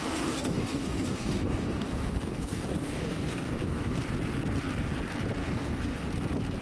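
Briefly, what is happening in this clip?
Engine of the vehicle carrying the camera running steadily while it travels along the road, under a constant rush of wind on the microphone.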